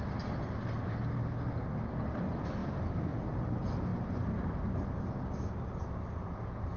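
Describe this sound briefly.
Heavy diesel hi-rail utility truck pulling away and driving off down the road: its engine and tyres run steadily under general road noise.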